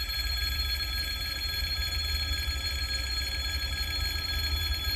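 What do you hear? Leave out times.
Continuous bell-like ringing: several steady high tones held unbroken throughout, over a low, even rumble.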